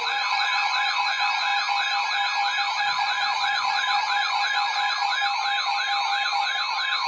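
Several weather alert radios sounding their alarms at once for a severe thunderstorm warning. Overlapping warbling siren tones rise and fall about three times a second over steady alarm tones.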